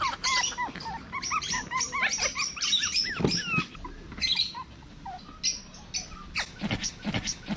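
Five-week-old Pomeranian puppies whimpering and squeaking in many short, high cries that rise and fall in pitch, one after another.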